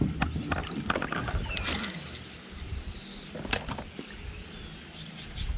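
Scattered clicks and knocks of a spinning rod and reel being handled in a plastic kayak, with light bumps against the hull.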